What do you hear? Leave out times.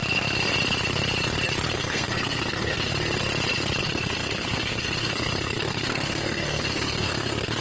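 Pneumatic jackhammer breaking up a concrete road slab, hammering continuously in a rapid, even pounding.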